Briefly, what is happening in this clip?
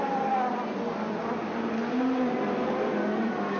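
A pack of Lightning Sprint cars, small winged dirt-track sprint cars, racing together. Several engines run at once, their pitches rising and falling as the cars go round.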